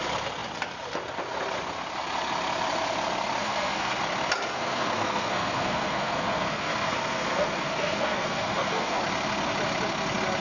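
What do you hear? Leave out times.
A vehicle engine idling steadily.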